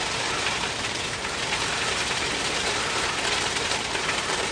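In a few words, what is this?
shaving brush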